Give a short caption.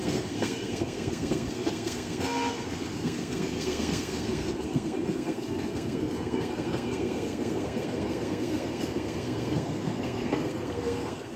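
Express passenger train running along the track, heard from the coach doorway: a steady rumble of wheels on rail with frequent clicks over the rail joints.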